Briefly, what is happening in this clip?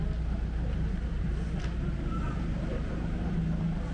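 Steady low rumble of a vehicle engine running close by.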